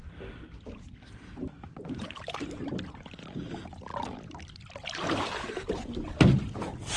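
Water splashing and sloshing at a boat's side as a hooked catfish thrashes at the surface and is grabbed by hand and hauled aboard, with one sharp thump about six seconds in.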